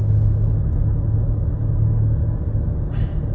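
Steady low hum of a car, heard from inside its cabin, with a brief soft rustle about three seconds in.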